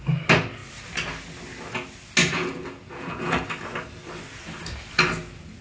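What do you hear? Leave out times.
Adjustable wrench clicking and scraping on a metal bathtub drain stopper as it is worked round to unscrew it, with irregular knocks and clatters of metal against the tub.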